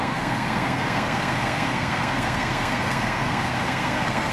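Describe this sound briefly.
Fire engine running steadily under a hissing hose stream.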